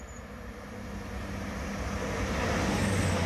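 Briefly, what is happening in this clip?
A CrossCountry Voyager diesel multiple unit approaches and passes at speed.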